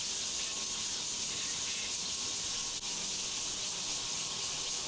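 A steady high hiss with a rubbing, rustling noise that grows louder and more uneven about halfway through.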